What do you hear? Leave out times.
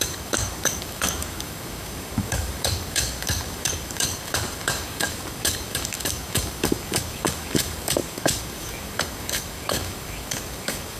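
Two single wooden knocks.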